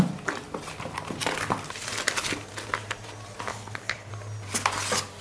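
Cardboard box flaps, a paper instruction sheet and foam packing sheets handled during unboxing: a run of rustles, crinkles and light knocks that cuts off suddenly near the end.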